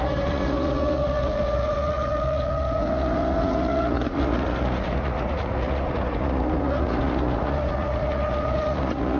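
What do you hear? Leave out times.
Straight-piped Lamborghini Aventador Ultimae V12 exhaust accelerating hard, heard from a car following behind. Its pitch climbs in several long pulls.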